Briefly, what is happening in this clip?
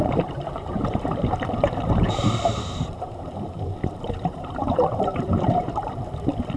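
Scuba diver's breathing underwater, heard through a waterproof camera housing: a steady muffled rush of water and exhaled bubbles.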